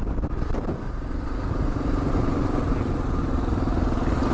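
2022 Kawasaki KLR 650's single-cylinder engine, fitted with a Lexx slip-on exhaust, running while the bike is ridden. From about one and a half seconds in, the engine note holds steady.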